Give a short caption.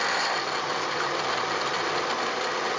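Vertical milling machine with a three-flute cutter taking a cut across a metal block: a loud, steady cutting noise over the spindle's running.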